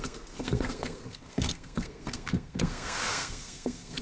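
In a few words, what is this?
grain pouring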